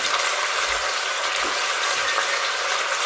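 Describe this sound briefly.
Lamb pieces searing in oil in an open stainless-steel pressure cooker: a steady frying sizzle with faint crackles.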